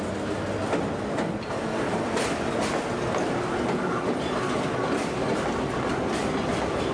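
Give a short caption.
Vintage subway trains running on elevated track, the steel wheels clicking over rail joints.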